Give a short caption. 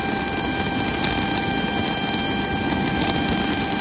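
Auxiliary power unit (APU) of an Embraer jet running with a steady whine made of several high tones held throughout, over a low haze of engine and airflow noise.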